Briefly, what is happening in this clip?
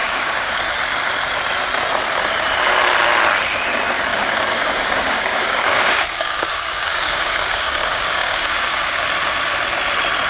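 Small battery-powered BeiHong 6-inch 21V pruning chainsaw running its chain through a roughly 4-inch log, with a steady motor-and-chain sound. It labours under the load, too underpowered to cut that size quickly, and is briefly interrupted a couple of times.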